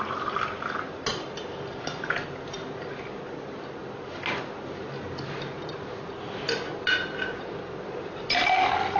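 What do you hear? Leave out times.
Plum sharbat poured from a glass jug full of ice cubes into a drinking glass.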